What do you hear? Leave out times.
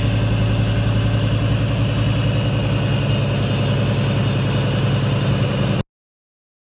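A 2003-2004 SVT Cobra Mustang's supercharged 4.6-litre DOHC V8 idling steadily.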